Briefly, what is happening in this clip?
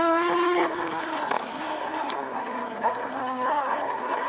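Onboard sound of a Kalì Kart racing car's Honda engine, heard from the cockpit, revving hard and falling back over and over as the car accelerates and slows between slalom cones.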